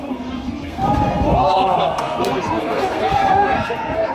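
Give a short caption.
Football crowd in the stand.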